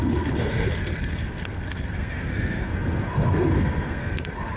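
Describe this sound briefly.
Wind buffeting an action camera's microphone, a steady rushing noise.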